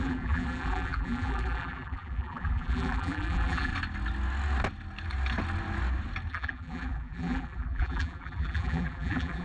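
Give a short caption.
Onboard sound of a formula offroad Jeep's engine revving up and down hard as it drives over rough gravel and grass, with frequent knocks and rattles from the chassis.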